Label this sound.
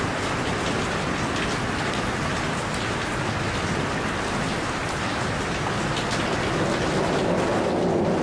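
rain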